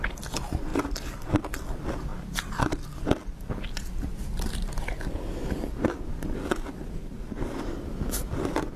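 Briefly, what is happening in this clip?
Shaved ice dusted with matcha powder being bitten and chewed, a dense, irregular run of crisp crunches.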